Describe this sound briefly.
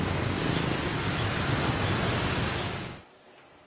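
Steady outdoor street ambience: a low rumble of road traffic with a few faint high chirps.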